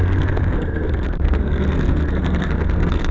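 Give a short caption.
Snowmobile engine running loud and steady while riding, heard from the rider's seat, its pitch rising and falling slightly a few times with changes in speed.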